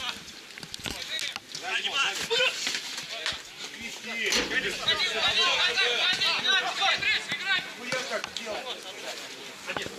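Several men's voices calling and shouting across a football pitch during play, overlapping, busiest in the middle. A few sharp thuds of the football being kicked come through, one about four and a half seconds in.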